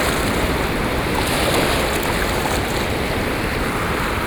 得子口溪, 縣頭城鎮大坑里 - Sound of the waves
Streams to the sea, Sound of the waves
Sony PCM D50+ Soundman OKM II
Yilan County, Taiwan, 26 July 2014, ~17:00